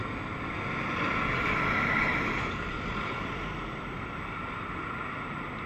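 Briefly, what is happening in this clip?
Road traffic heard from a moving bicycle on the road shoulder.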